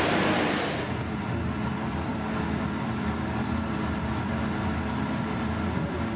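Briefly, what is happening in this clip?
Bombardier Dash 8-Q400's Pratt & Whitney PW150A turboprop engines running at low power, heard inside the cabin.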